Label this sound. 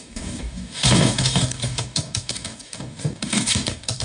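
magpie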